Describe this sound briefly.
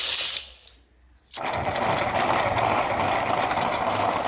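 A string of short, abruptly cut clips of small-machinery noise, with brief silent gaps between some of them.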